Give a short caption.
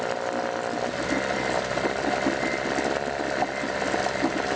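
1988 Sears Gamefisher 9.9 hp twin-cylinder two-stroke outboard (Force/Chrysler) running in a test tub, its propeller churning and splashing the water.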